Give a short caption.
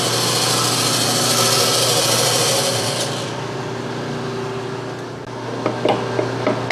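Large gear-head metal lathe running steadily with a constant hum.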